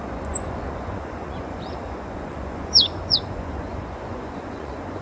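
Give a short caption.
Small songbird calls.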